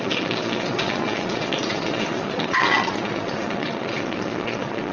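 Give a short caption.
Pans sizzling on a restaurant stove: a steady hiss with scattered crackles, and a few light clinks of utensils on the plate and pan.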